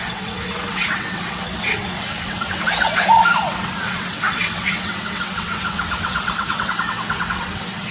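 Birds chirping, loudest about three seconds in, and a rapid trill a little past the middle, over a steady low hum. A few faint clicks come from a spoon scraping seeds out of boiled bitter gourd pieces.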